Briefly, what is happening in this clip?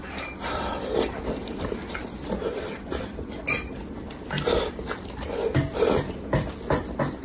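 Close-up mouth sounds of a person eating sheep's head meat: wet chewing and smacking, with many short clicks and smacks as gloved hands tear the meat apart.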